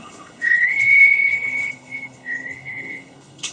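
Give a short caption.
Someone whistling slow, drawn-out notes.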